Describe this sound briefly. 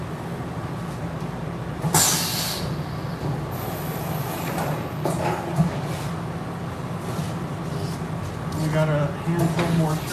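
Work sounds at a manual carousel screen printing press: scattered knocks and clatter of the press and shirts being handled over a steady low hum.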